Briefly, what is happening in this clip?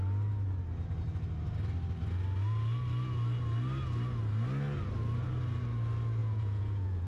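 Taiga Varyag 550 snowmobile's two-stroke twin engine running while riding, its pitch rising and falling with the throttle.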